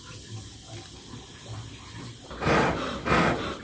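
Three strong puffs of air blown through a blowpipe into a wood fire, starting a little past halfway, each a rush of breath about half a second long.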